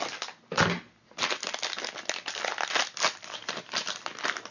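Foil blind-bag packet crinkling and crackling in quick, dense strokes as it is torn open and handled, with one louder crackle just under a second in.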